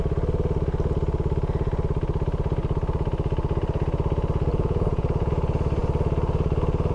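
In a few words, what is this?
motorcycle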